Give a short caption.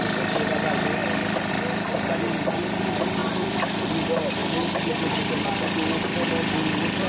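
A steady engine running at a construction site.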